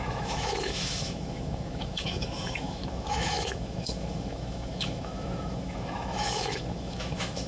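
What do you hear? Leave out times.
A person eating noodle soup: chewing and sips from a paper bowl.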